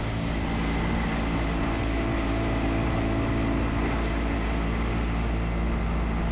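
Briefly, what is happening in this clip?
Boat motor running steadily.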